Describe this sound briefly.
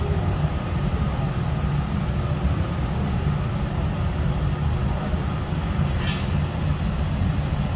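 Steady low roar of a hot-glass studio's gas-fired furnace, with a large floor fan running, unchanging throughout as glass is gathered from the open furnace.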